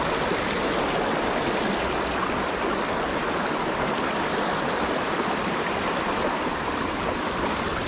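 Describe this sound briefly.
A small rocky stream rushing over stones in shallow riffles: a steady, even rush of water.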